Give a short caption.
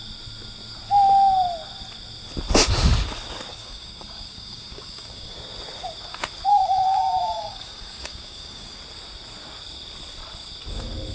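An owl gives short hoots several times, each a single note that arches down in pitch, over a steady shrill of night insects.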